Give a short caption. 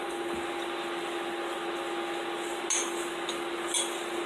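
Metal spoon clinking lightly against a ceramic bowl while soup beans are eaten from it.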